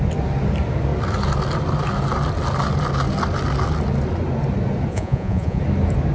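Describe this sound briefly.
Steady low rumble of a moving vehicle's engine and road noise.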